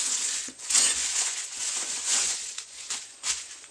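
Bubble wrap crinkling and rustling as a hot air gun is pulled out of it, with a few shorter rustles near the end.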